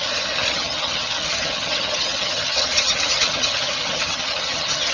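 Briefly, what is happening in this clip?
Instant noodles simmering in broth in a pan: a steady bubbling hiss.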